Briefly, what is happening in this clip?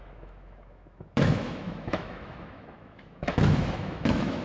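Aerial firework shells bursting one after another.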